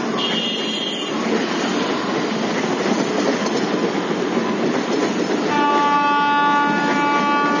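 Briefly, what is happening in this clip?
A passenger train of ICF coaches rolls steadily past with a continuous rumble and clatter of wheels on rail.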